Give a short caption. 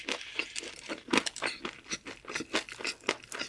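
Close-miked chewing of crisp battered fried food: a fried chicken foot or a cheese stick crunching between the teeth in a steady run of crackly bites.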